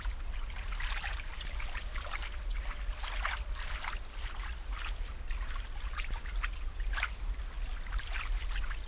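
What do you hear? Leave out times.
Aquarium water bubbling and trickling in a dense, irregular patter, over a steady low hum.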